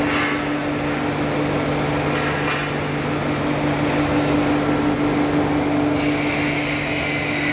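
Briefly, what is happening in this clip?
Horizontal foam-cutting machine running with a steady motor hum.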